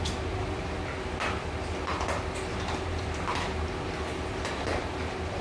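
Scattered light clicks and crunches, irregularly spaced about a second apart with a small cluster near the end: a pet eating dry food.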